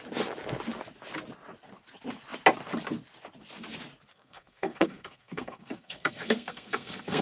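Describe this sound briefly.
Goats pulling hay from a wooden slatted feeder: rustling, crackling hay with many short clicks and knocks, in uneven bursts.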